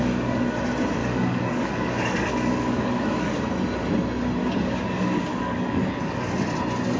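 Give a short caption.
Tank cars of a freight train rolling past close by: a steady rumble and clatter of steel wheels on the rails, with a faint steady whine underneath.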